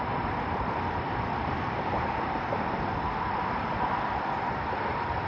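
Steady rushing noise that holds even throughout, with a faint steady whine running through it.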